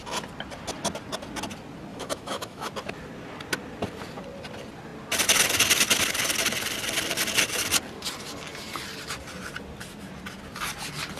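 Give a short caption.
Hand chisel paring wood: a run of short, crisp cuts, scrapes and clicks as chips are taken off a carved wooden relief.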